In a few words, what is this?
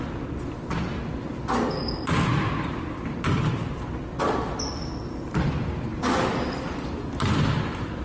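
basketball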